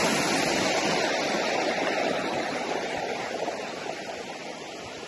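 Creek water rushing and splashing over rocks below a stone footbridge: a steady rush, loudest at first, that fades gradually as the walker moves away.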